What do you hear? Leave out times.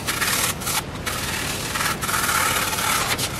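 Flat bristle brush scrubbing acrylic paint onto a canvas panel: a faint, steady run of scratchy rubbing strokes.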